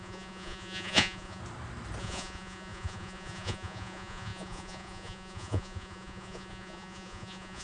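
Fillet knife clicking and knocking against a plastic cutting board while a flounder is filleted: a few sharp taps, the loudest about a second in. A steady low mechanical hum runs underneath.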